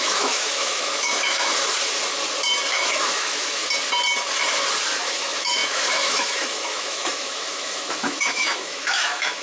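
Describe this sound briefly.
Food sizzling in a metal pan over a wood fire.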